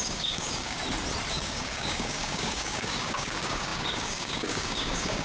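Footsteps of a hiker walking on a wet paved road, irregular knocks over a steady wet hiss. A bird calls repeatedly with short high chirps.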